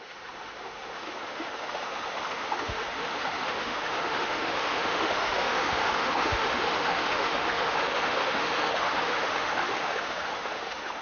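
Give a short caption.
Steady rushing, splashing water from pool water features: deck jets, bubblers and a spa spillway.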